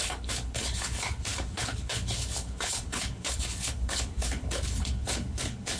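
A deck of oracle cards being shuffled by hand: a quick, even run of soft card snaps, about five or six a second.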